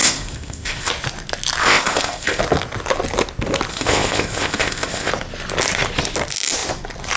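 Cardboard and packing tape being cut with a box cutter and pulled apart by hand: irregular crinkling, scraping and tearing with scattered clicks, louder about one and a half seconds in and again near the end.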